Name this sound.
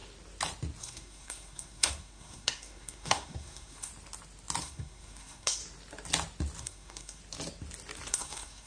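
slime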